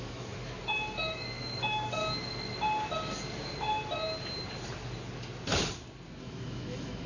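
Metro train's door-closing warning chime: a two-note high-then-low beep sounds four times over about three seconds. Then the sliding doors shut with a sharp thud about five and a half seconds in, over the car's steady hum.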